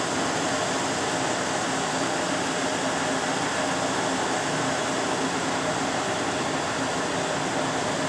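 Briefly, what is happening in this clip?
Leblond model NI heavy-duty engine lathe running with its spindle and chuck turning at about 182 RPM: a steady drive and gearing noise, quiet for a machine of its size.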